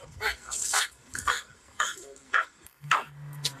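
A dog barking repeatedly, about twice a second.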